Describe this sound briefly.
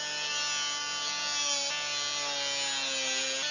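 Table saw on a combination woodworking machine running and ripping a wooden block lengthwise: a steady motor whine with the hiss of the blade cutting.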